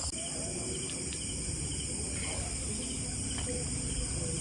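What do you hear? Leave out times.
Night chorus of crickets and other insects: a steady high-pitched trill.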